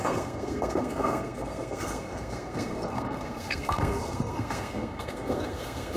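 Bowler's footsteps on the approach over a steady bowling-alley background, then a sharp thud about four seconds in as the Roto Grip RST X-2 bowling ball is released onto the lane, followed by a brief thin ring.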